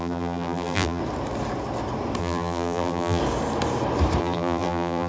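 Cardboard trading cards being handled and slid against one another as they are moved through a stack, with faint rubbing and scraping and a sharp click about half a second in.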